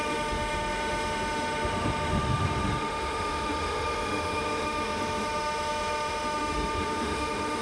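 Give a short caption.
Class 465 Networker electric train moving through a station. Its traction equipment gives a steady whine of several held tones.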